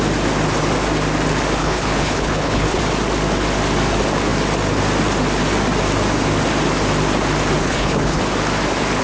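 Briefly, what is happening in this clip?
Steady rush of water and wind with a low motor hum beneath it, as from a motorboat running alongside a sprint kayak at speed.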